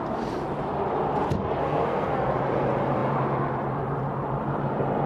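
Steady traffic noise with a low hum, and a single sharp click about one and a half seconds in.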